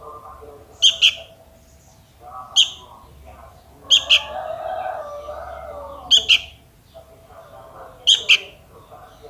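Sooty-headed bulbul (kutilang) fledgling giving sharp, high begging calls to its parent, six in all, mostly quick double notes, about every two seconds.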